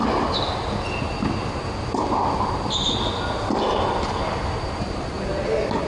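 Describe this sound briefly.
Tennis rally.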